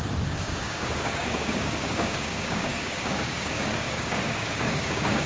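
Steady low engine rumble under a broad hiss, with no distinct events.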